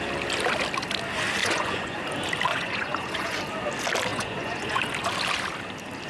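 Water lapping and splashing around boats, with small irregular splashes and knocks scattered throughout.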